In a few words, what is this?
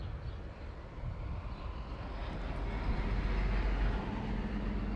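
vehicle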